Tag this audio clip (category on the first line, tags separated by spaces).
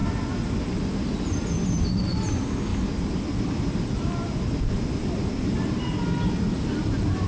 Soundscapes > Nature
natural-soundscape field-recording artistic-intervention weather-data data-to-sound nature modified-soundscape Dendrophone alice-holt-forest soundscape sound-installation phenological-recording raspberry-pi